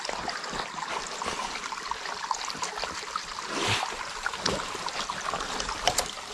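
Stream water trickling through a beaver-flooded crossing, with scattered knocks and clicks from footsteps and trekking poles on logs, and one louder knock near the end.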